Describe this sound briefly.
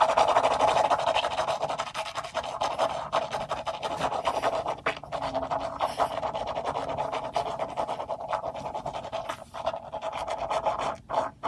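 Mouthwash being swished around inside the mouth, a fast wet sloshing through the teeth and cheeks.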